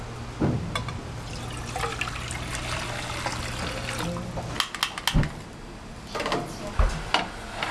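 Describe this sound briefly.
Broth being ladled and poured in a restaurant kitchen, with splashing liquid and sharp knocks of a metal ladle, pan and tongs as rice cakes and fish cakes go into the simmering pan.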